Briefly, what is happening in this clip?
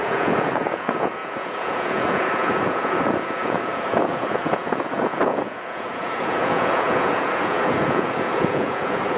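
Jet airliner engines. First a China Airlines Airbus A321neo runs on the runway with a steady fan tone that slowly falls in pitch.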